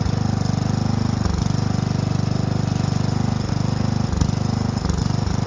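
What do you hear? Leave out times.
Lawn tractor engine running steadily, a constant low drone.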